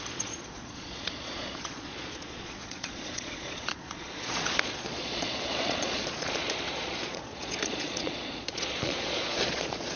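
Close handling noise: clothes and fishing gear rustling and shifting, with scattered small clicks and knocks.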